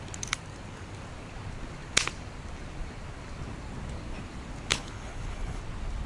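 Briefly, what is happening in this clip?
Wood campfire crackling.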